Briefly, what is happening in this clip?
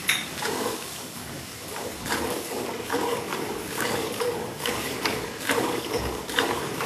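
Cow being milked by hand.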